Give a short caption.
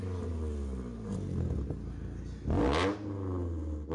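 Mitsubishi Xpander's 1.5-litre four-cylinder engine revved in quick throttle blips through an aftermarket stainless full-system exhaust with a remote-controlled valve.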